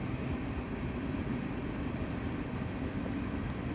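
Steady low hum of an electric bow-mount trolling motor holding the boat along the bank, even and unbroken.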